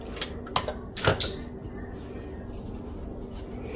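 Handling noises from hot-gluing: a few sharp knocks and rubbing, the loudest about a second in, as a hot glue gun is worked and set back down on a granite countertop.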